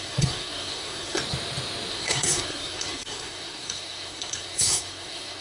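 Metal parts of an old half-inch air impact wrench clicking and knocking together as it is reassembled: a few scattered light taps, the loudest a little over four and a half seconds in.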